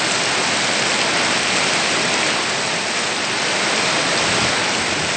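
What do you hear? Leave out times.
Heavy rain pouring down through tree foliage in strong wind: a loud, steady hiss that swells and eases slightly.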